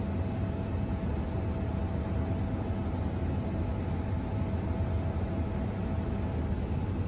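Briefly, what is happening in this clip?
Skydiving jump plane's engine and propeller running steadily, a loud low drone heard from inside the cabin.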